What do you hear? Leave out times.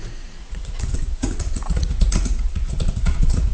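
Typing on a computer keyboard.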